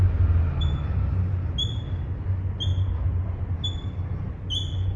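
Dry-erase marker squeaking on a whiteboard as small circles are drawn: five short, high-pitched squeaks, about one a second.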